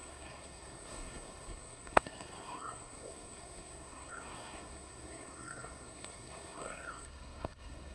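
Forest ambience: a steady high-pitched insect drone, with a bird repeating short rising-and-falling call notes about once a second. A single sharp click a little over one and a half seconds in is the loudest sound, and the insect drone stops near the end.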